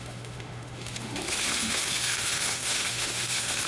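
Plastic bubble wrap scrunched in a hand, crinkling and crackling in a dense run of small crackles that starts about one and a half seconds in.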